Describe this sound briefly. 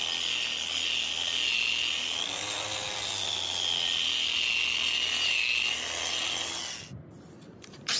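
Corded angle grinder with an abrasive disc running against the steel pipes and muffler of an old exhaust, stripping rust and grime.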